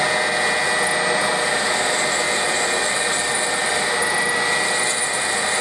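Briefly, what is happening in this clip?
Milling machine spindle turning a twist drill as it cuts down through a cast steel part, a steady scraping grind of the bit in the metal over the machine's running hum.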